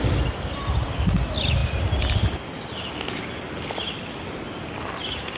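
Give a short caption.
A donkey grazing.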